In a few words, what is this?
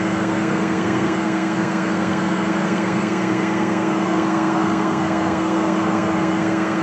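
diesel engine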